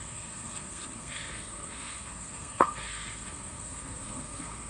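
A steady high-pitched drone of insects, with a few soft scrapes of a knife cutting a tomato and one sharp click a little before the middle.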